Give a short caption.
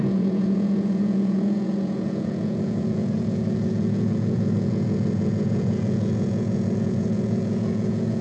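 Washing machine's electric motor running with a loud, steady hum. The drive belt is loose, so the motor runs without driving the machine properly.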